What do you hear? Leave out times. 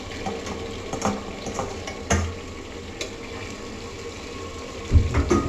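Taro root pieces sizzling in hot oil in an aluminium pressure cooker, stirred with a metal spatula that scrapes and clinks against the pot many times.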